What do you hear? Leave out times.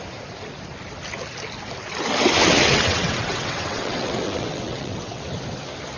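Sea waves washing onto a shore.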